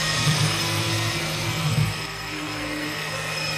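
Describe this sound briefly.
TwoTrees SK1 CoreXY 3D printer's stepper motors shaking the toolhead during its input-shaper (vibration) calibration.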